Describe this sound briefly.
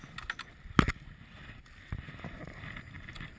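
Ropes and sail cloth being handled on a small sailboat's deck: rustling and scattered knocks against the deck and rail over steady wind and water noise.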